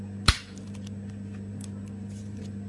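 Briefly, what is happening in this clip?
Sharp snips of a cutter biting into a plastic shotgun shell to open it.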